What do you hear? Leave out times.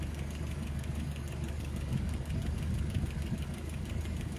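Land Rover Series 3 2.25-litre petrol four-cylinder engine idling steadily with the rocker cover off, the exposed valvetrain clicking; a slight clack that the owner traces to valves 3, 4 and 7 needing their clearances reset.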